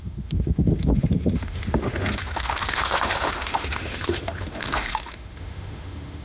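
Small knocks and clicks, then a small hooked bass splashing at the water's surface for a couple of seconds as it is reeled in.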